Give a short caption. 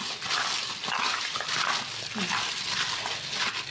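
Raw pork ribs being mixed by a hand in a plastic bag in a stainless steel bowl.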